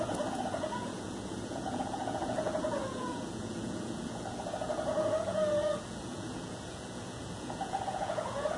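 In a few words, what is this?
raccoon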